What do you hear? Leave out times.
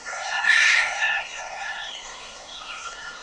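Crows cawing.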